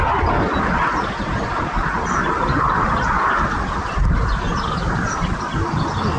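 Outdoor ambience of small birds chirping, with wind rumbling on the microphone. The rumble is louder for a moment a little after four seconds.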